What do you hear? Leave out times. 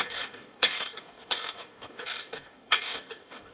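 Socket ratchet clicking in short runs of strokes as the nut on the lower A/C line fitting at the condenser is snugged down.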